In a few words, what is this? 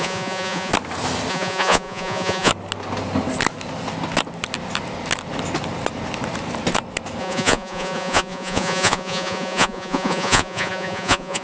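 clicking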